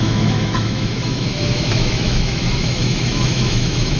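Cabin noise of a Boeing 777-300ER taxiing, its GE90 engines running at low taxi power: a steady low drone with a strong hum, heard from a seat beside the engine.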